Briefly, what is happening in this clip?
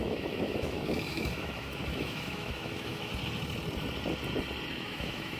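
John Deere 5050D four-wheel-drive tractor's three-cylinder diesel engine running steadily as it works through a flooded paddy field, with wind noise on the microphone.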